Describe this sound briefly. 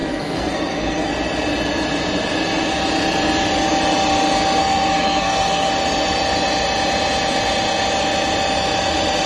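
SYIL L3 CNC turning center running, with a steady machine whine made of several held tones.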